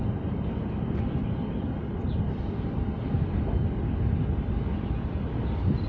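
Steady low rumble of a large container ship's machinery as it passes close by, with a faint steady hum.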